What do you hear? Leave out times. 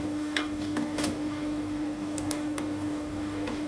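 Small irregular clicks and taps, about a dozen, as a precision screwdriver works the tiny screws inside an opened tablet and the screws are handled, over a steady low hum.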